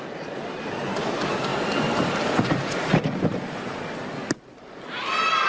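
Arena crowd hubbub during a gymnastics vault, with a few thuds from the run-up, springboard and vaulting table. A single sharp impact comes at the landing, about four seconds in, and crowd cheering swells near the end.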